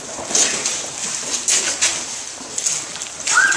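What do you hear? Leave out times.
Rapier blades clicking and clashing in a fencing bout, with scuffs of footwork.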